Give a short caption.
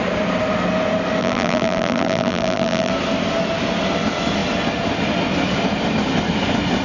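An HŽ series 1142 electric locomotive hauling passenger coaches pulls away and accelerates, with a motor whine that climbs slowly in pitch. The whine is heard over the steady rolling of the wheels on the rails.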